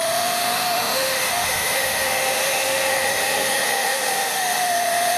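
Team Associated MGT 8.0 monster truck's nitro two-stroke glow engine running at high revs, a steady high-pitched whine held for several seconds that drops away near the end.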